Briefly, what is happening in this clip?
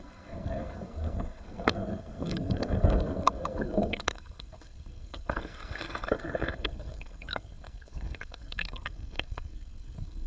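Muffled water rushing and gurgling heard from an underwater camera beneath a moving kayak.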